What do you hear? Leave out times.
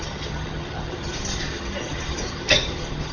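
Close-up eating sounds: chewing and mouth smacks with a few short sharp clicks.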